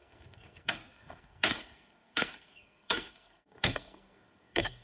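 Hammer blows on the screwed-on cap of a half-inch metal pipe, driving the pipe into the ground. Six strikes, about one every three-quarters of a second, each with a short high metallic ring.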